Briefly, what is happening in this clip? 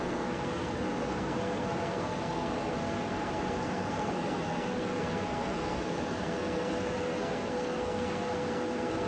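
Machine-shop machinery running.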